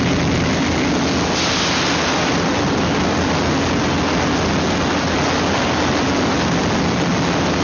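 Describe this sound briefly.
Small survey aircraft's engine droning steadily, heard inside the cabin.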